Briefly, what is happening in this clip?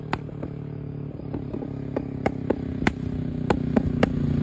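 Honda CBR 125 (JC34) with a 166 cc big-bore cylinder, its single-cylinder four-stroke engine running through a loud exhaust and growing louder as the bike approaches.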